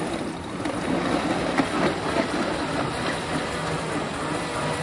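Pedal-powered smoothie bike blender running. The bike's wheel spins the blender blades, which whir and rattle steadily through the fruit in the jar.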